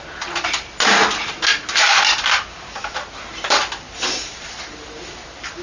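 Plastic clacks and snaps from a modded Nerf Crossbow being pulled back to prime and fired, a string of sharp clicks with the loudest about a second in, dying away after about five seconds.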